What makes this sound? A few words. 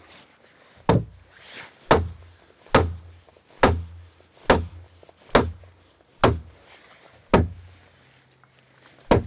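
wood striking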